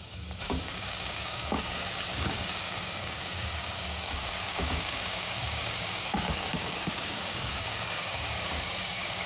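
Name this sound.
frying food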